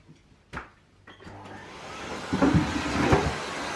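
A Miele S511 Cat&Dog canister vacuum cleaner switched on: a click about half a second in, then the motor runs up with a few louder rough noises and settles into a steady suction hiss.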